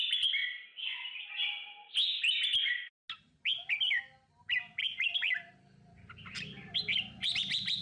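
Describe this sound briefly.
Red-whiskered bulbul chicks and parent chirping at the nest.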